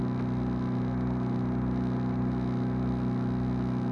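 A sailing yacht's engine running steadily under motor, heard on board: an even drone made of several steady tones, with a slow throb in its lowest notes.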